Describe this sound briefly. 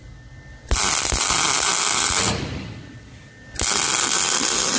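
MIG (wire-feed) welder laying a series of short welds on clamped steel plate.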